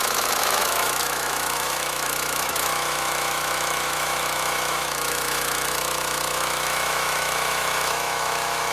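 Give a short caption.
Small gas engine of a hydraulic log splitter running steadily.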